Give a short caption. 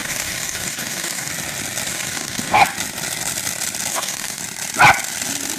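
A dachshund barks a few times.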